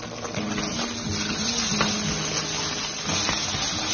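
Beaten egg frying in a nonstick frying pan: a sizzle that turns suddenly much louder about half a second in and then stays steady.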